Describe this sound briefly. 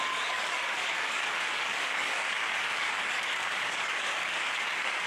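Audience applauding steadily at the close of a flamenco bulería performance, a dense even clapping.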